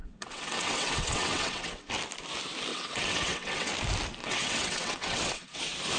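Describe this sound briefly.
A few short whistling notes.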